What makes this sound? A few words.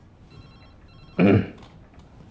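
telephone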